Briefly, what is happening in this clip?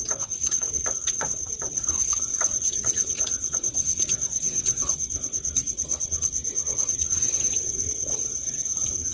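A cricket trilling steadily in one high pitch. Under it are soft clicks and smacks of people eating rice by hand from steel plates, with fingers mixing rice and curry, and chewing.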